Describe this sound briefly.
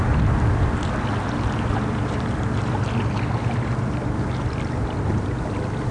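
Wind buffeting the microphone outdoors, an uneven low rumble. A few faint sharp ticks come through.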